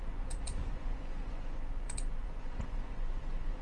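Computer mouse button clicking: two quick double ticks, each a press and release, about a second and a half apart, with a fainter tick after, over a faint steady hum.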